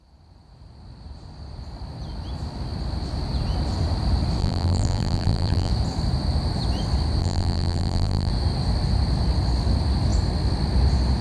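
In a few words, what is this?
insects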